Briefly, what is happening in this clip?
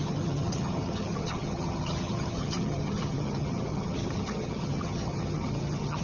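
Close-miked eating sounds: chewing of a mouthful of rice and soft squishing as fingers pinch and mix rice on a plate, with scattered small clicks.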